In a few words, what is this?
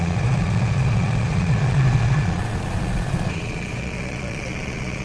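machine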